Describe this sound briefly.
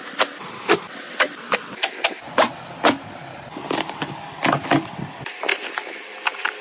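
A knife blade slitting the packing tape and scraping the cardboard of a parcel box.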